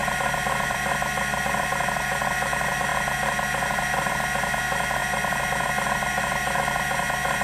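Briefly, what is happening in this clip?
TEAC SD-510 10 MB MFM hard drive's band stepper actuator seeking rapidly and without pause during a random-access test, a fast, even buzzing chatter over a steady high tone.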